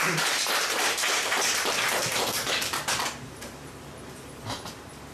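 A small audience clapping, dying away about three seconds in, followed by a couple of faint knocks.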